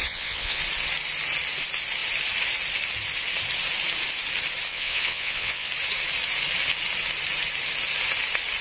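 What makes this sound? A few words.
hiss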